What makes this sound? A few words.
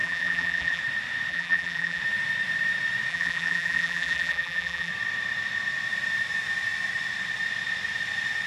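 jet engine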